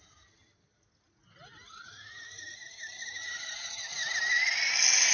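Electric motor and gears of a radio-controlled off-road truck whining as it drives. The whine starts about one and a half seconds in with a quick rise in pitch, then climbs slowly with a rasp that grows much louder toward the end.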